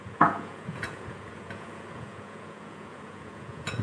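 A spoon knocking against a glass mixing bowl: one sharp clink about half a second in, then a few lighter taps over a low steady background hiss.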